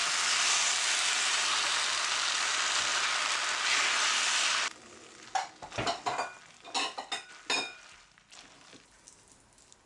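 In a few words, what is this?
frying pan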